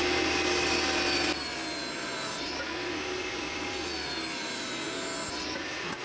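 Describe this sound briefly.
Benchtop table saw running at speed during a rip cut in a pine board, a steady motor whine.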